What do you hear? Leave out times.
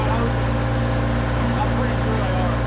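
Diesel engines of a Schwing trailer concrete line pump and a ready-mix mixer truck running, a steady drone.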